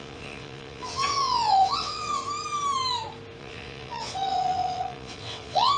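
High-pitched whining: four drawn-out calls, the first two sliding down in pitch and the later ones held level, over a faint steady hum.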